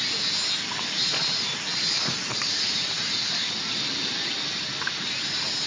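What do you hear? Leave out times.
Steady outdoor insect chorus, a high buzzing band with a fast pulsing texture.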